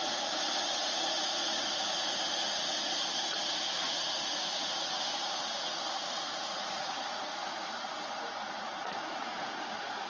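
Steady background hiss with a thin, high, steady tone running through it, and a couple of brief faint clicks, one about three and a half seconds in and one near the end.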